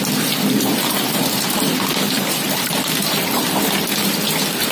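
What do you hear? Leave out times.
Steady rain: an even hiss dotted with many separate drops ticking sharply close by.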